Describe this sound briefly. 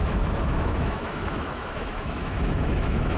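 Police car siren wailing, heard from inside a moving car over steady road noise.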